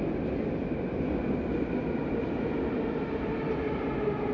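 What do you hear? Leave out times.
Metro train pulling into the station and slowing to a stop.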